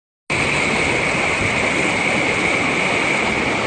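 Shallow rocky mountain stream running over stones, a steady rushing hiss. The sound drops out completely for a moment just after the start. From about half a second in, a steady high whine sits on top of the water.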